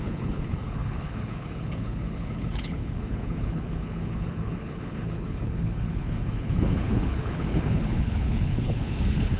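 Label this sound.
tractor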